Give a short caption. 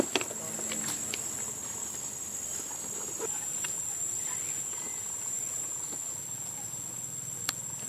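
Insects trilling in one steady high-pitched drone, with scattered sharp clicks.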